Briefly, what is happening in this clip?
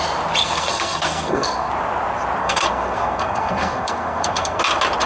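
Handling of camp-cooking gear: scattered clicks, taps and knocks as a frying pan, a plastic food container and a portable gas camp stove are moved about on a folding table, over a steady background hiss.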